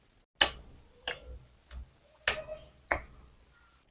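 Close-miked chewing of a mouthful of sausage: quiet wet mouth clicks and smacks, about five sharp ones spaced half a second to a second apart.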